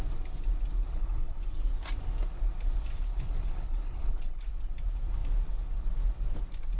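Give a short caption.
Vehicle driving along a rough country road: a steady, loud low rumble of engine and tyres.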